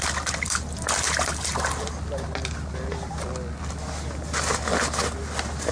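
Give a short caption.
A hooked pink salmon (humpy) thrashing in the shallows at a pebble shore as it is landed.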